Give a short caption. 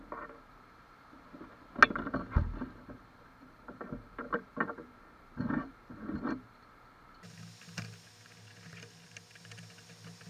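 Knocks and clunks of hard kayak fittings and poles being handled and fitted on a plastic pedal kayak, in quick bunches.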